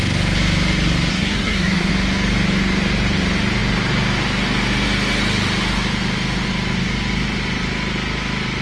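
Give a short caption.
Steady engine noise that slowly fades away.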